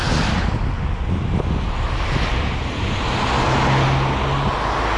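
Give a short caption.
A car driving on a road: steady tyre and wind rumble, with several vehicles swishing past one after another.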